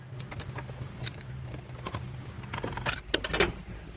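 Light irregular clicks and taps of hands and small metal parts or tools working around an engine's timing cover, with a cluster of sharper clicks about three seconds in, over a faint steady low hum.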